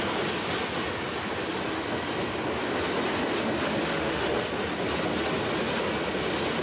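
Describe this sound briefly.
A CSX GE AC44CW diesel locomotive's multi-note air horn sounds for a grade crossing in three long blasts.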